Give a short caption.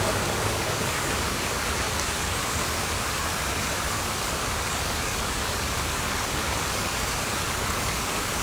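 Fountain jets splashing into a pool.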